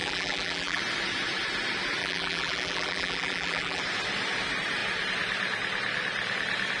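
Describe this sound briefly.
Band sawmill running, its blade cutting through dry teak beams: a steady sawing hiss with a constant high tone over it.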